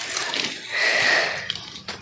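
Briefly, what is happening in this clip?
Dry sugarcane stalks and leaves rustling and crackling as a man handles and chews a freshly cut sugarcane stalk, with scattered sharp cracks and crunches.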